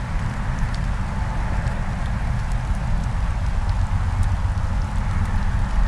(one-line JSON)
{"title": "Moorlinse, Berlin Buch - near the pond, ambience", "date": "2020-12-23 22:19:00", "description": "22:19 Moorlinse, Berlin Buch", "latitude": "52.64", "longitude": "13.49", "altitude": "50", "timezone": "Europe/Berlin"}